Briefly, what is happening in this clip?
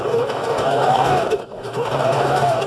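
Electric sewing machine doing zigzag stitching in two short runs, its motor pitch rising and falling as the speed changes while the fabric is turned.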